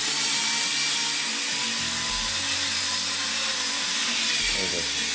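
Corded electric drill boring into a masonry wall, the motor running steadily under load.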